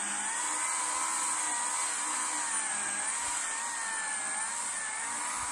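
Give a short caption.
Chainsaw running continuously while cutting through a thick tree trunk into rounds. Its pitch wavers up and down as the chain bites into the wood and eases off.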